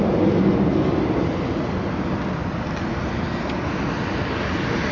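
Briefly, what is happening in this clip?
Boeing 747-400 four-engine jet noise: a loud rumble and roar as the airliner comes in on final approach, its engine whine sweeping in pitch as it passes.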